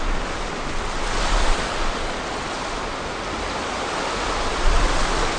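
Sea waves washing onto the shore of a rocky cove, a steady surf hiss that swells and eases, with wind rumbling on the microphone.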